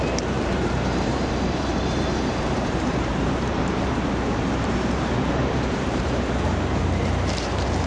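Steady city street traffic noise, a dense even rumble and hiss of passing vehicles, with a low hum underneath that gets a little stronger near the end.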